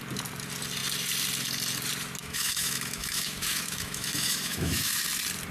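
Greater one-horned rhinoceros grazing: a few bursts of crunching as it tears and chews grass, over a faint low steady hum.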